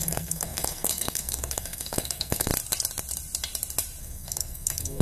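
Cumin seeds sizzling in hot mustard oil as they brown, with irregular sharp crackles and pops over a faint hiss.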